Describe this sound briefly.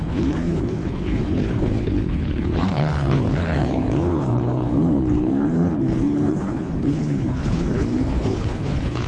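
A 450 motocross bike's engine heard on board while racing flat out. Its pitch rises and falls again and again as the throttle is worked and the gears are run through.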